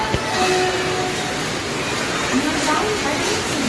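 Busy railway station din: a steady background of many people's voices mixed with train noise from the tracks, with a brief sharp click just under half a second in.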